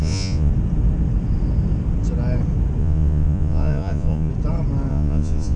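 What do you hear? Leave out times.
Steady low road and engine rumble inside a moving car's cabin.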